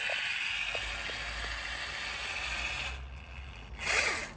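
Caulking gun laying a bead of urethane windshield adhesive along a metal frame: a steady hiss with a few faint clicks that stops about three seconds in. A short burst of noise follows near the end.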